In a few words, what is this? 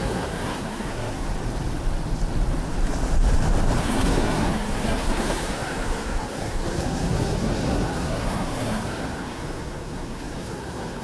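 ocean waves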